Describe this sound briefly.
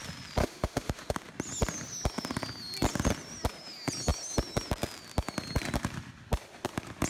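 Consumer fireworks going off in quick succession: a dense run of pops and crackling bangs.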